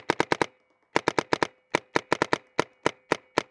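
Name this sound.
paintball marker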